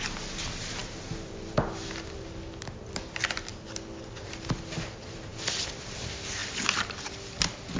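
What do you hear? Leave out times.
Tarot cards being handled on a cloth-covered table: scattered light clicks, taps and slides as the cards are squared and gathered up, a few sharper taps standing out.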